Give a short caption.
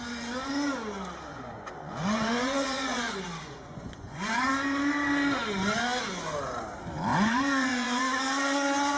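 1/5-scale radio-controlled cars' small two-stroke petrol engines revving hard and backing off over and over as they accelerate down the straights and brake into the corners.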